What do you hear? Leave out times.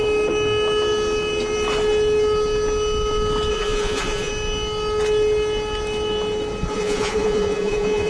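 Marine engine-panel alarm buzzer sounding one unbroken tone after the yacht's engine has been stopped, with a few light knocks on deck.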